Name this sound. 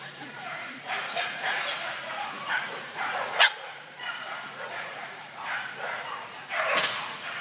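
dog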